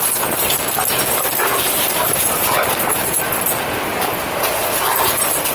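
A dog barking several times in the distance, short separate barks over a steady outdoor hiss.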